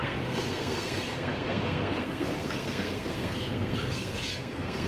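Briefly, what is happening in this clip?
CSX freight train of open-top coal hopper cars rolling past close by: a loud, steady rumble of steel wheels on rail, with frequent clicks from the wheels over the rail and a faint high wheel squeal.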